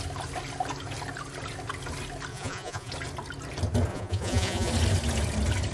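Water running from a kitchen tap as rice is washed in a pot, the water splashing over the grains; the flow gets louder about four seconds in.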